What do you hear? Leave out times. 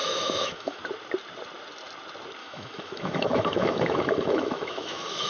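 Scuba diver breathing through a regulator underwater, recorded from below the surface.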